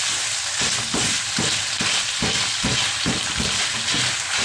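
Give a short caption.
Shredded beef and tomato purée sizzling in a nonstick frying pan while a silicone spatula stirs and scrapes through it in quick, repeated strokes.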